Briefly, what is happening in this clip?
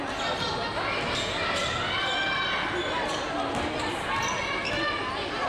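A basketball game on a hardwood gym floor: the ball bounces in repeated knocks while voices from players and crowd call out, carrying in the large hall.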